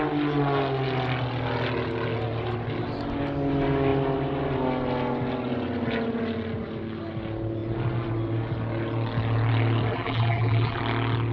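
Propeller aircraft flying a display pass, a steady multi-tone engine and propeller drone. Its pitch slides slowly down over the first half, then holds steady and grows a little louder near the end.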